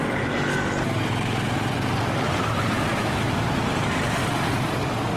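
Street traffic dominated by small motorcycle engines running close by: a loud, steady engine hum mixed with road noise.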